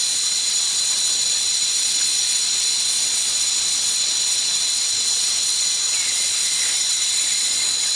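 DeWalt 611 router on a CNC machine carving wood with a V-bit, with shop-vac suction drawing through the dust shoe: a steady high-pitched whine over hiss, swelling slightly about six seconds in.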